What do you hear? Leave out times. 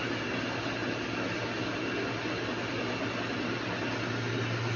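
Electric stone flour mill (atta chakki) running, a loud steady machine hum over a rushing grinding noise.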